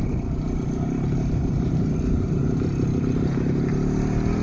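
Vintage two-stroke motorcycle engine running under way, with wind rushing over the microphone; the engine revs climb over about the last second.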